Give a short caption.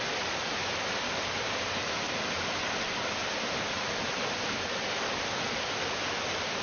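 Mountain stream rushing over rocks in small white-water cascades: a steady, even rush of water.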